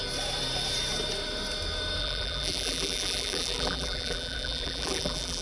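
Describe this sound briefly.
RC rock crawler truck's electric motor and gearbox whining steadily as it crawls up a rock.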